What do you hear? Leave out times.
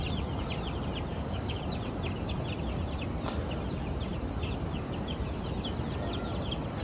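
Chickens peeping.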